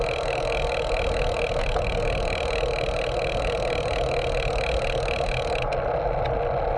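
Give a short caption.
Steady wind and tyre noise of a moving bicycle, picked up by a GoPro on the bike's stem.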